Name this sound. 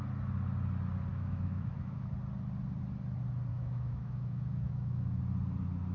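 motor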